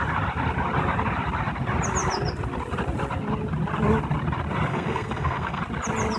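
Honeybees buzzing at a hive entrance over a low steady rumble, with brief louder buzzes as bees fly close. A small bird gives a quick run of four high descending notes twice, about one and a half seconds in and again about five and a half seconds in.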